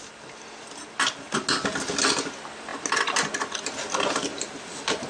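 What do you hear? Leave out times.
Small metal tools clicking and scraping: a 5 mm wrench works an aluminium lock nut with a nylon insert while a small screwdriver holds the screw in its slot.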